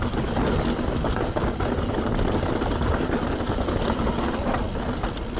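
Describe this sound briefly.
Santa Cruz Nomad 4 full-suspension mountain bike clattering down a rough, stony trail: tyres crunching over loose rocks, with a continuous rattle and many sharp knocks from the bike.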